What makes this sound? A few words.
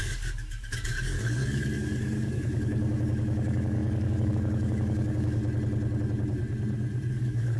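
car engine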